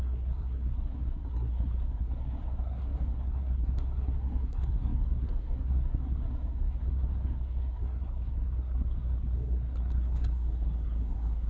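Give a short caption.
VW T3 van driving, heard from the driver's seat: a steady low engine rumble with road noise, the engine note shifting several times as speed changes.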